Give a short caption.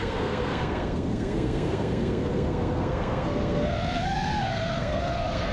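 Brushless motors and propellers of a 5-inch freestyle FPV quadcopter, heard from its onboard camera, whining with a pitch that rises and falls with the throttle.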